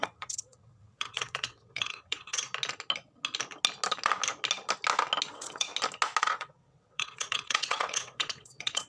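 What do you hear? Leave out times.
Glass marbles rolling and clattering down a wooden HABA marble run in repeated bursts of quick clicks against the wooden blocks.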